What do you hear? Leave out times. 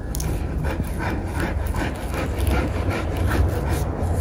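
Fingers dabbing and rubbing softened butter over a thin rolled sheet of dough, a faint soft handling sound.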